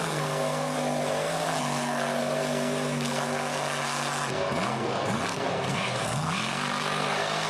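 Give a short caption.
Supercharged mud truck engines running at high revs, the pitch dropping and climbing back several times as the throttle is lifted and reapplied.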